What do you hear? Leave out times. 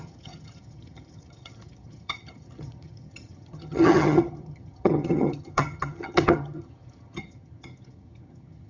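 Steak frying in a pan, a steady quiet sizzle, with scattered clicks and a few louder clatters of utensils against the pan.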